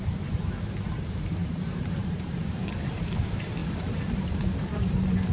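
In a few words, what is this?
chirp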